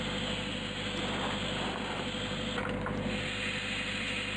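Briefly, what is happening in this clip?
An engine running steadily at a constant speed, a level drone with a constant hum.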